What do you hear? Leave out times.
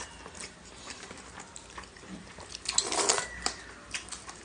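Hand-eating from metal platters: fingers scraping and tapping the metal plates while mixing rice and chicken curry, with chewing and mouth sounds. Irregular sharp clicks and clatters, several of them louder knocks on the plates.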